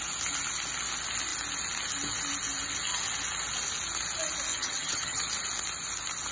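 Strip steak frying in a pan with onions and green and red peppers: a steady sizzle with a fine crackle.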